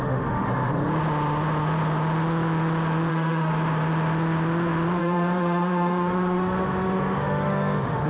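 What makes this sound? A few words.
race car engine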